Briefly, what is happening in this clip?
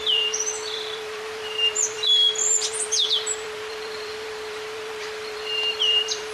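A steady pure tone from an isochronic-tone track sounds under a recording of wild birdsong over a faint even hiss.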